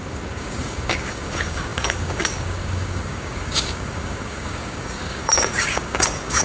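Light clicks and taps of a hand grinder's catch cup against a V60 dripper as ground coffee is emptied into the filter, a few at first and then a louder cluster of clicks near the end.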